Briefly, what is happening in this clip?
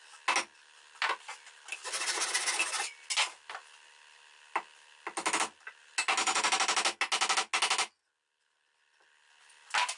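Small hand saw cutting in several short bouts of rapid strokes, trimming protruding wooden dowels flush with a pine frame.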